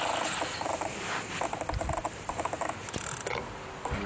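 A large spinning reel working as a hooked carp is played in: short, irregular runs of mechanical clicking and whirring from the reel's gears and line.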